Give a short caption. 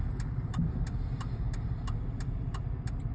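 Car engine idling, heard from inside the cabin during a slow parking manoeuvre.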